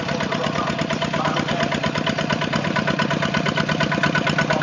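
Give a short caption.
Two-wheel walking tractor's single-cylinder diesel engine running steadily under load while plowing, with a fast, even beat.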